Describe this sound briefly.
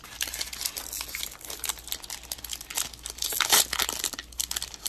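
Foil Pokémon booster pack crinkling and tearing as it is opened by hand.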